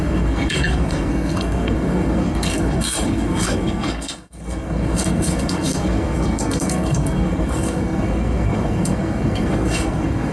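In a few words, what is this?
spoon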